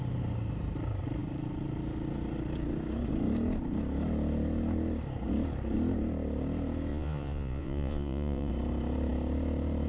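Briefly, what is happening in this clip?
Dirt bike engine running under way, its pitch stepping up and down with the throttle and gears.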